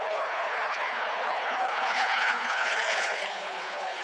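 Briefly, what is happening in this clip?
Outlaw Compact race cars running at racing speed.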